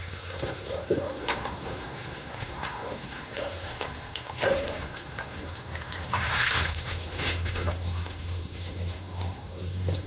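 Mulberry-leaf and egg fritters deep-frying in a wok of oil: a faint, steady sizzle with fine crackling. A couple of louder clatters come around the middle, as a ladle and chopsticks work in the wok.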